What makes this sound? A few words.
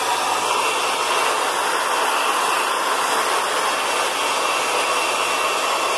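hair dryer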